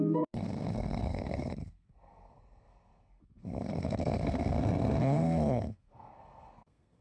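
Sleeping French bulldog puppy snoring: two long loud snores, each followed by a quieter breath.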